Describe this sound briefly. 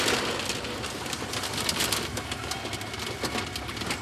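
Heavy rain drumming on a pickup truck's roof and windshield, heard from inside the cab as a dense patter of fine ticks.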